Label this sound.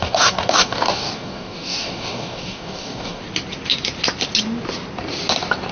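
hand rubbing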